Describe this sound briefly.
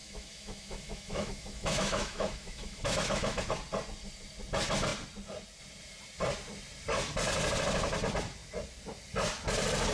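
Two Hunslet narrow-gauge saddle-tank steam locomotives starting a heavy double-headed train: two whistle toots of different pitch.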